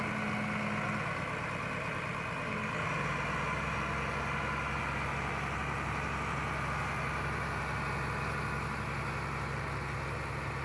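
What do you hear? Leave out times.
Crawler bulldozer's diesel engine running steadily under load as it works.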